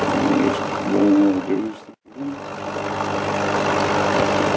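Steady electric hum of the air pump that feeds the cloner's twin air stones. A voice murmurs briefly about a second in, and the sound cuts out for a moment just over two seconds in before the hum resumes.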